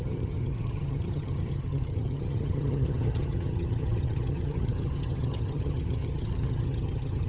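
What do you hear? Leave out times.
Single-engine light aircraft's piston engine and propeller running at low taxi power, heard from inside the cockpit.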